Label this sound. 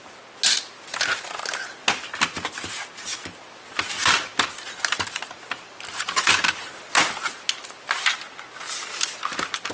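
electric screwdriver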